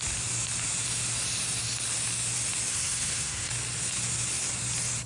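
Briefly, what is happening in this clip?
Aerosol spray can of Rust-Oleum 2X flat white primer spraying in two long hissing passes. In the gaps before each pass.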